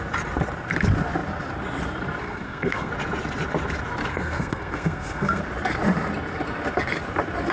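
Scattered clicks and knocks of a hand working a washing machine's loose rubber drive belt off its pulleys, over a steady low background hum; a louder cluster of knocks comes at the end.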